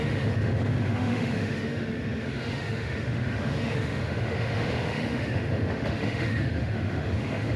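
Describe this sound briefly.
Double-stack intermodal freight train of container well cars rolling past at close range: a steady rumble and rattle of steel wheels on rail, with a faint steady ringing tone above it.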